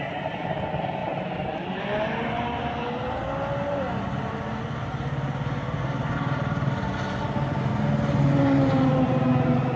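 Car engines running in a busy lot, one changing pitch as it revs up and down; near the end an engine grows louder as a car pulls close.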